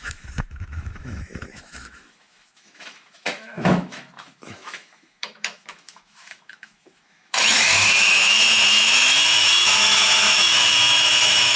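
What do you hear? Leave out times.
Hand-held electric drill spinning a valve-seat grinding stone against a 45-degree diamond dressing tip, redressing the stone's face.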